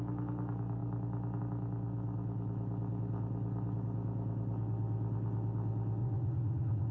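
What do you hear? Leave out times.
Straight-piped 3.7-litre V6 of an Infiniti M37x (catless downpipes, muffler and resonator deleted) idling steadily with a deep exhaust note.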